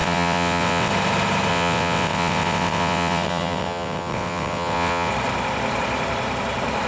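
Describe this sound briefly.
John Deere 772GP motor grader's diesel engine running.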